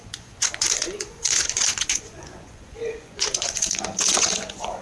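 Packaging crinkling as it is handled, in three short bouts of crackling.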